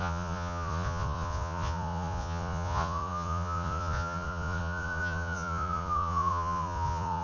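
Emergency-vehicle siren on the wail setting, one tone sliding slowly up and down in pitch, a few seconds each way.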